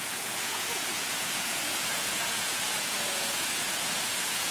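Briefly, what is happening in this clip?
A waterfall pouring over rocks into a pool, a steady rushing noise of falling water.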